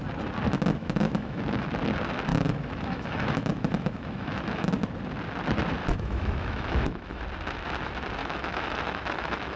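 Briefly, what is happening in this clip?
Fireworks display.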